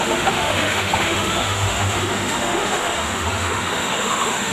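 Steady rush and trickle of water circulating through rows of aquarium tanks and their sump filtration, with a faint low hum underneath.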